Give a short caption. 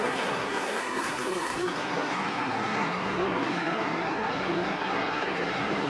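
Several Super Street stock car engines racing together on a paved oval, loud and continuous, their pitch rising and falling again and again as the cars lift and accelerate through the turns and pass by.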